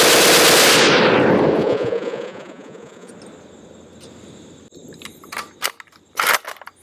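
Short-barrelled HK51 in 7.62×51mm NATO firing on full automatic, a continuous burst that ends about half a second in and leaves a loud echo fading over the next two seconds. Near the end come a few sharp metallic clicks and clacks as the gun is handled and its cocking handle worked.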